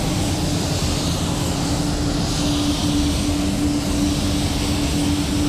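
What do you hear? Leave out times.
Gravity-feed spray gun hissing steadily as compressed air atomises clear coat for a smooth first coat.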